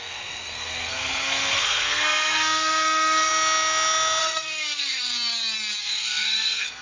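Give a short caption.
Dremel rotary tool with an abrasive cut-off wheel grinding through a metal stop on a floppy drive chassis.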